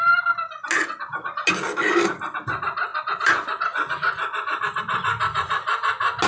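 Metal spatula clinking and scraping against a steel kadai as a simmering pan of khar with green gram and potatoes is stirred, with a few sharp knocks. A steady pulsing tone runs underneath throughout.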